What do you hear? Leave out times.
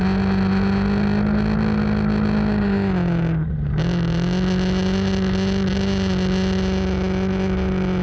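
ATV engine running at a steady cruising throttle.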